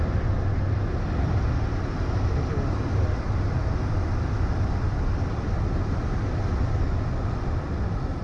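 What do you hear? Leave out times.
Steady in-flight cockpit noise of a Cessna Citation XLS business jet: an even rush of airflow and engine noise with a deep rumble underneath, unchanging throughout.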